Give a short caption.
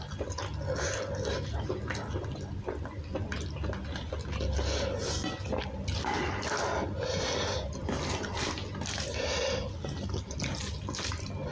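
Close-up eating sounds: wet chewing and lip smacking of curry and rice, with the squelch of fingers mixing rice and curry on a steel plate.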